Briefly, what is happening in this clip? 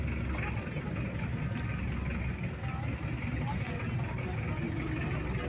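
Street traffic around jeepneys: vehicle engines running and idling.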